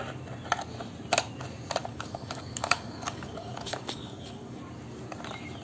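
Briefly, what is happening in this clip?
Irregular light clicks and taps of a screwdriver tightening the wire terminal screws on a plastic solar charge controller, with the casing knocked about in the hand.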